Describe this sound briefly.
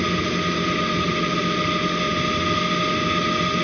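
A car's engine and road noise heard from inside the cabin while driving.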